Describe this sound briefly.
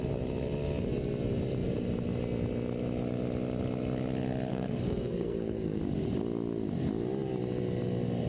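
Pit bike's YX140 single-cylinder engine heard on board at race pace: revving up through the gears and dropping back again and again as the rider accelerates, shifts and brakes for corners.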